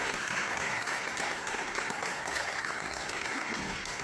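Audience applauding, a dense steady patter of many people clapping.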